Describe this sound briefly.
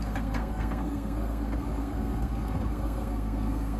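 JCB backhoe loader's diesel engine running steadily under load as the backhoe digs soil and stone and swings the bucket over to the lorry, with a number of sharp clanks and knocks from the bucket and falling stones.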